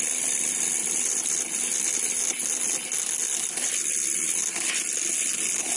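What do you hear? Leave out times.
Battery-powered toy train engine motors whirring steadily, with a light gear rattle and a few faint clicks.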